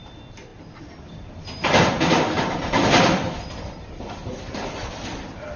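A long-span corrugated metal roofing sheet scraping and rumbling as it is slid across the roof purlins. It is loudest for about a second and a half from two seconds in, then settles to a lower rumble.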